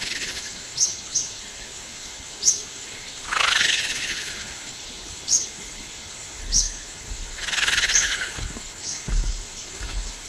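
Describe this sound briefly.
Nature ambience.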